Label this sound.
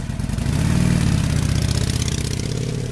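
motorcycle engine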